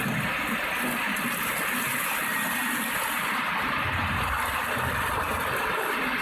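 Water pouring in a steady stream from the tilted stainless-steel tank of a vacuum emulsifying mixer into a plastic tub, as the tank is emptied after a water test.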